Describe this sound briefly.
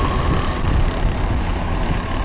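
Bobcat T650 compact track loader's diesel engine running under load while its front-mounted brush cutter mows grass and weeds.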